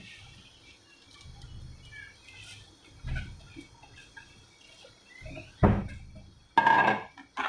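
Soaked rice poured into a metal pot of boiling water, with a thump about three seconds in and a heavier knock near six seconds. Near the end a metal ladle scrapes and clatters against the pot twice as the rice is stirred in.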